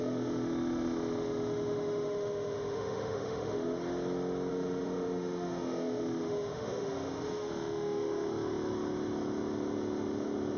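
Engine of a motorized bamboo-outrigger boat (bangka) running steadily underway, its note shifting slightly in pitch about midway, over the rush of water along the hull.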